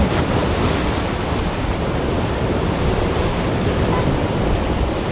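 Ocean surf breaking on a rocky shore, with wind buffeting the microphone: a steady, even rush of noise, heaviest in the deep end.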